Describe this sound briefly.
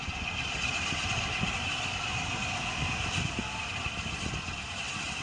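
LNER A4 steam locomotive 60019 Bittern rolling through a station with its train, a steady mechanical running sound with a high hiss.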